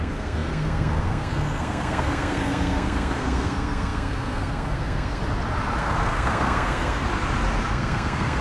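Street traffic: a steady rumble of cars and engines passing, swelling a little about five and a half seconds in.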